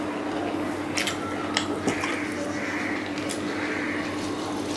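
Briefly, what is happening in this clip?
Wet eating sounds of rice and curry eaten by hand: irregular mouth smacks and chewing, with fingers squishing and mixing rice on a steel plate. A steady low hum runs underneath.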